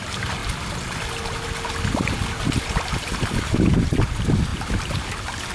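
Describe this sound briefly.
Heavy thunderstorm rain falling steadily.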